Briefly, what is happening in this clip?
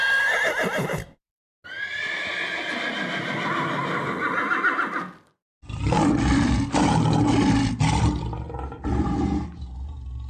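A string of separate animal sounds joined by abrupt cuts.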